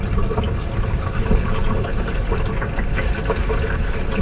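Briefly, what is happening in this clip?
Wash water sloshing and splashing inside a Gorenje WA 65205 washing machine drum as it tumbles, heard from inside the drum, over a steady low hum.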